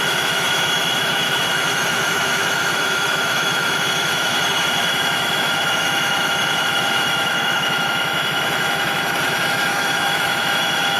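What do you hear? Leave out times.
Cabin noise inside a CH-47J Chinook tandem-rotor helicopter in flight: a loud, steady drone with several steady high-pitched whines on top.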